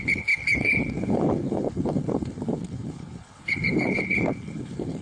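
A dog-training whistle blown in two runs of quick pips, each about a second long: one at the start and another about four seconds in. Under them runs a loud low rumble.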